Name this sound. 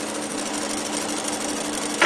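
sewing machine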